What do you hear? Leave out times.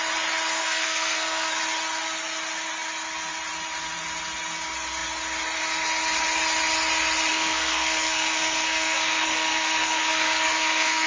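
Cordless drill running freely with nothing in the chuck.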